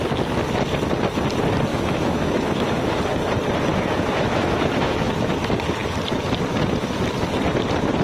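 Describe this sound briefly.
Steady wind rushing over the microphone of a camera carried on a moving gravel bike.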